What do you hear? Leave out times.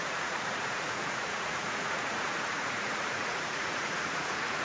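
Rocky mountain creek rushing over boulders in white-water rapids.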